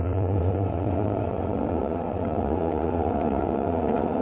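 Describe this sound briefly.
Car engine and road noise from a moving car.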